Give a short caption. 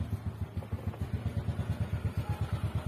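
Yamaha Mio scooter's single-cylinder four-stroke engine idling with a quick, even exhaust pulse, running smoothly on freshly changed engine oil.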